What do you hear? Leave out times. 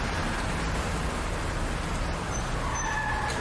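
Steady city road traffic: cars and heavier vehicles passing with a continuous engine and tyre rumble.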